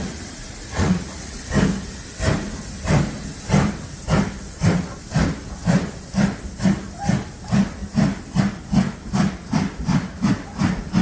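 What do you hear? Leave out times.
Ivatt Class 2MT tank engine 41241 with steam hissing steadily.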